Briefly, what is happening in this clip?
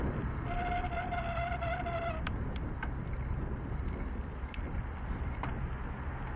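Riding noise of a bicycle: steady wind on the microphone and road rumble from the tyres.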